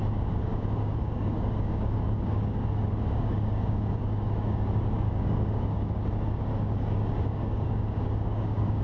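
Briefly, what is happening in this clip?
Light aircraft in flight heard from inside its cabin: a steady, loud drone of engine and propeller with rushing air noise, unchanging throughout.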